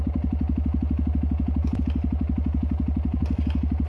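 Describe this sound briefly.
Trail motorcycle engine running just after starting, first at an even low speed.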